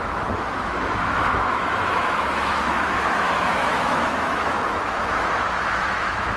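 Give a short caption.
A Fendt tractor's diesel engine runs as it passes pulling a rotary hay rake.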